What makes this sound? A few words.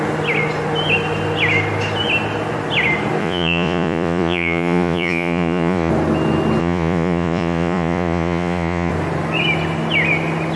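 bird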